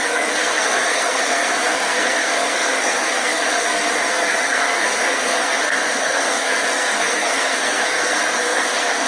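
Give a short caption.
Shower running: an even, unbroken hiss of falling water spray.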